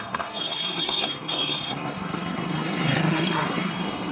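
A motorcycle engine passing close, its hum swelling to its loudest about three seconds in. A high steady beeping tone sounds twice in the first two seconds.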